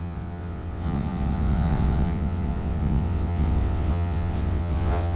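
Tractor diesel engines running. About a second in, one revs up and holds at a higher, steady speed under load, working to free a sand-laden trolley stuck in mud.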